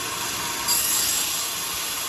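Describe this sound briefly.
Large band sawmill cutting through a teak log, a steady, even sawing noise.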